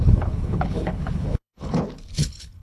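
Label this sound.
chain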